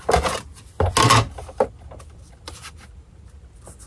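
Plastic cutting plate of a manual die-cutting machine being flipped over and set back down: a few short knocks and clatters, the loudest about a second in, then a couple of faint ticks.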